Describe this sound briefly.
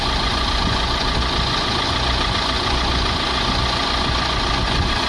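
Mercedes C-Class C200's 1.6 diesel engine idling steadily, heard close-up under the open bonnet.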